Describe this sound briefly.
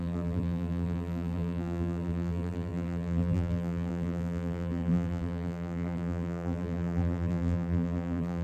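Car driving, heard from inside the cabin: a steady engine and road rumble.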